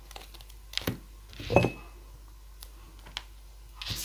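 Scattered small taps and clicks of paper craft pieces and a glue bottle being handled on a cutting mat, the loudest a knock a little under two seconds in, with a short rustle near the end.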